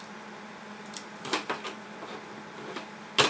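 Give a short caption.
Stripped copper wires being handled and twisted together by hand into a splice: irregular small clicks and rustles of wire and insulation, with a steady low hum underneath.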